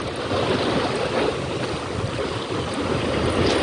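Sea surf washing steadily against the concrete breakwater blocks.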